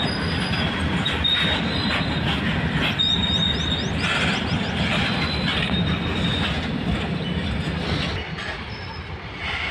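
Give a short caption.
Loaded freight wagons of a goods train rolling past on the rails: a steady rumble of wheels with many short, high wheel squeals and a few sharp clanks.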